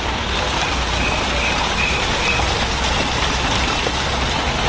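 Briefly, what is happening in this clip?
Decorative fountain water splashing, a steady rush of falling water.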